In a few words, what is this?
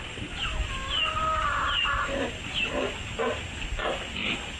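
piglet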